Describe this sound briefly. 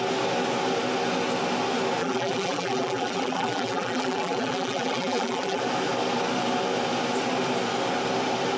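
A fan running steadily in the background: a constant hum made of several steady tones over an even hiss.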